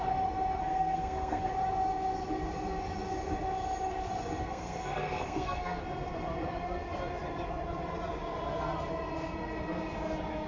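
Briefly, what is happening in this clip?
Electric metro train running, heard from inside the carriage: a steady electric whine with several overtones over a low rumble.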